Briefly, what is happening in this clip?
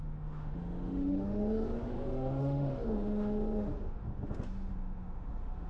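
BMW 335i's N54 twin-turbo straight-six running at idle, with its vacuum lines freshly replaced to cure a rough idle; the owner judges it smoother.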